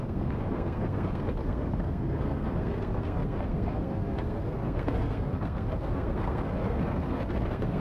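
Motorcycle cruising steadily at highway speed: a constant low rumble of engine, tyres and wind rushing past the microphone, with no change in speed.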